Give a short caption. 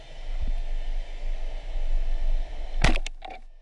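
Muffled underwater hiss heard through an action-camera housing, growing into a louder low rumble.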